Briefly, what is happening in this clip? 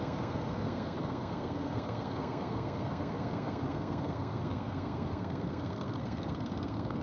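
Steady rushing noise of wind and sea surf, heaviest in the low end, with no breaks.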